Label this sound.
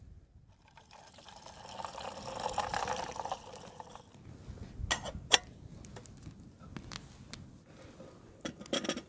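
kettle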